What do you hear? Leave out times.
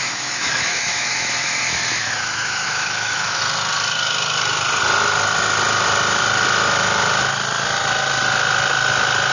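DeWalt DC330 18-volt cordless jigsaw cutting through a car's sheet-metal roof along a marked line for a sunroof opening: a loud, continuous buzzing rasp of the reciprocating blade in the steel.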